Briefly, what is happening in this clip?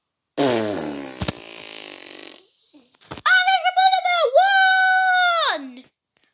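Four fart sounds, each low and buzzy and trailing off, broken up by two high, wavering vocal squeals from a child's voice.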